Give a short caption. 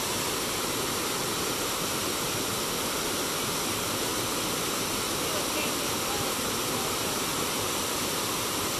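River water running steadily, a continuous even rush of flowing water.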